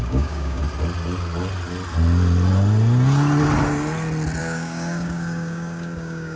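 Stock Fiat Uno's engine revving as the car pulls away through deep sand: steady at first, then about one and a half seconds in it jumps to high revs, climbs and holds, easing back near the end.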